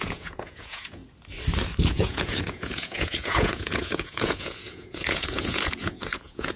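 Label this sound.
plastic sleeve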